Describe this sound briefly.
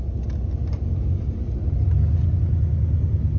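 Dodge Ram pickup's engine running, heard from inside the cab as a steady low rumble that swells a few times.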